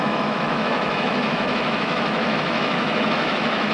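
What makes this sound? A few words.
machinery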